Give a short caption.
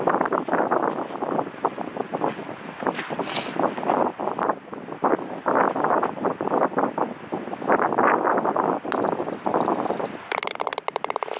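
Wind buffeting an outdoor microphone in uneven gusts, with scattered short knocks and rustles.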